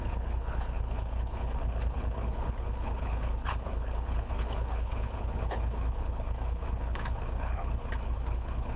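A fishing boat's engine running steadily at trolling speed, a constant low rumble mixed with wind noise, with a few light clicks scattered through.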